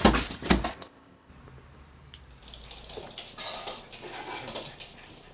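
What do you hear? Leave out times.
A cat's drawn-out call breaks off.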